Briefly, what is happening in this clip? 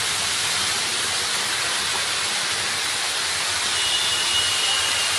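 Steady outdoor street ambience with a low traffic hum.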